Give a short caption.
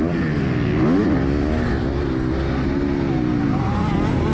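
KTM 250 SX-F single-cylinder four-stroke motocross engine heard from on board under race throttle, its pitch rising and falling over and over as the rider opens and shuts the throttle and shifts.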